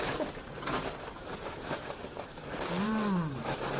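A person chewing a mouthful of hamburger close to the microphone, with a short hummed 'mmm' that rises then falls in pitch about three seconds in.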